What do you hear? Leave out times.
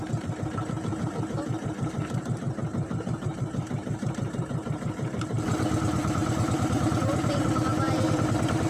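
Small fishing boat's engine running with an even, rapid putter.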